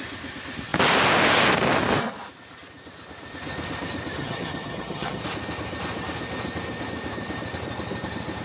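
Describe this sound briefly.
An engine running steadily throughout.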